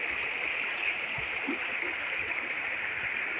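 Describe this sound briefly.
Shallow stream flowing steadily over rocks and stones, an even, unbroken sound of running water.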